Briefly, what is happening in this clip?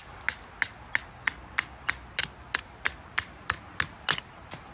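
Wood being split for kindling with a fixed-blade knife.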